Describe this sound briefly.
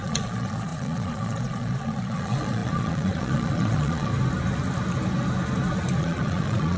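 Four sharp metallic clinks on a stainless steel pot as meat on the bone is handled and a spoon works through it. The first two ring briefly. Under them runs a steady low hum.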